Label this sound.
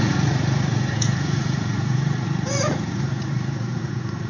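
vehicle engine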